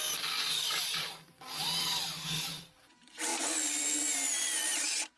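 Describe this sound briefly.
Hand-held electric drill boring a clearance hole for an M6 bolt through a small aluminium block. It runs in three bursts.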